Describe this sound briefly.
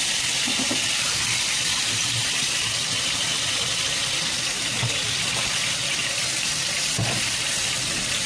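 Longganisa sausages sizzling in hot oil in a frying pan: a steady hiss that slowly dies down, with a few light knocks.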